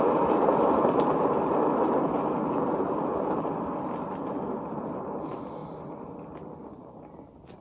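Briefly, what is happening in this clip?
Turntable spinning a painted panel.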